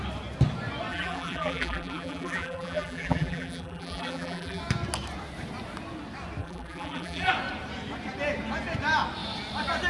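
Voices of players and onlookers calling out across an open-air football pitch, with a few short, sharp knocks.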